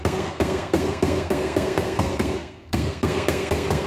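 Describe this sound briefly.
A hammer tapping a door sweep down along the bottom of a door.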